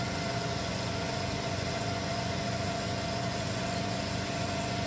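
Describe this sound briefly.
Small petrol engine of a portable floating water pump running steadily while pumping out floodwater.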